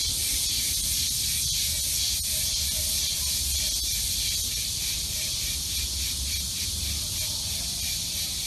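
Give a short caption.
Cicadas singing in chorus: a loud, steady, high-pitched buzz with a fast pulsing texture.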